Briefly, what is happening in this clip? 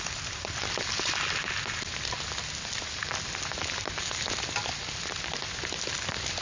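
Steady rain falling, with scattered sharp taps and ticks of single drops throughout.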